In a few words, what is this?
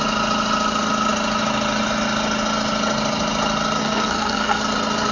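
motor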